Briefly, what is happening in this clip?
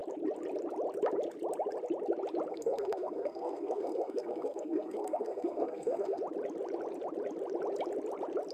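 Aquarium water bubbling steadily, a dense crackle of small bubbles.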